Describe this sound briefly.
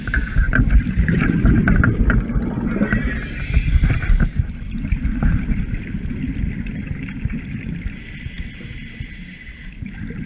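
Scuba diver's regulator heard underwater.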